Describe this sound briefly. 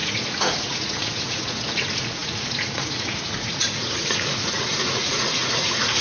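Soaked chana and urad dal with curry leaves sizzling in hot oil in a wok, a steady frying hiss with a few sharp pops.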